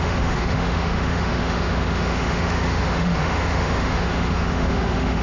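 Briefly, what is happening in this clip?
Kenworth T270 rollback tow truck's diesel engine idling steadily.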